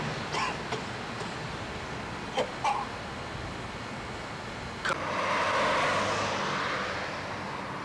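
Outdoor street traffic noise, with a few short sharp sounds in the first half. A vehicle going by swells up about five and a half seconds in, then the sound cuts off abruptly a second before the end.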